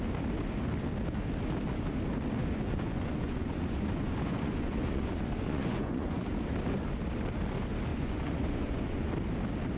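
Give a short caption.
Vehicle driving at speed: a steady rush of wind buffeting the microphone over road and engine noise.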